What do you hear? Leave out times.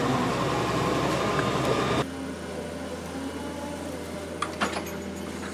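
Wheeled excavator's diesel engine and drive running with a wavering whine over a rumble as it wades through a shallow stream.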